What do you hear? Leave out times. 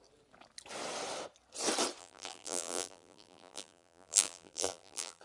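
A person eating hand-made wheat noodles close to the microphone: irregular wet slurping and chewing sounds.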